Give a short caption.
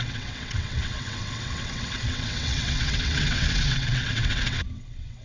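Mazdaspeed6's turbocharged 2.3-litre four-cylinder running steadily at speed, under loud tyre and wind rush from new Michelin Pilot Sport tyres, heard from low beside the front wheel.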